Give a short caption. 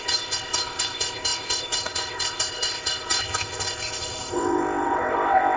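An approaching diesel locomotive's air horn sounds several blasts for a grade crossing, mostly long with one short, each a chord of several notes.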